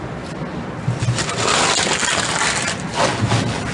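A trading-card pack wrapper being torn open and crinkled by hand: a crinkling, tearing rustle that starts about a second in, is loudest through the middle, and ends with a short crackle.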